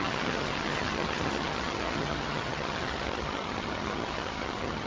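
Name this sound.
river rapids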